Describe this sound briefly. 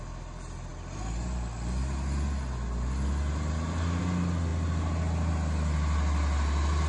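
Side-loader garbage truck's diesel engine running steadily as the truck drives up the street.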